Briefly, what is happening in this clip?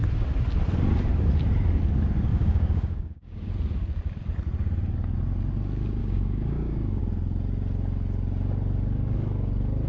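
Motorcycle engine running on the move, with wind rushing over the microphone.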